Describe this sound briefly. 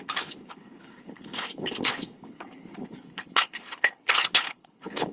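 Wooden pallet boards knocking and clattering against each other and the concrete floor as they are handled: a long irregular string of sharp wooden knocks.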